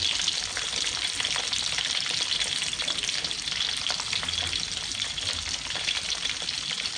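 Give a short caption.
Chicken pieces deep-frying in hot oil in an aluminium wok: a steady, dense sizzle with constant fine crackling of popping oil.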